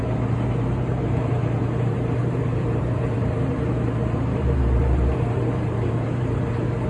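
Steady mechanical hum with a strong low tone and a hiss, like a motor or fan running, with a brief low rumble about five seconds in.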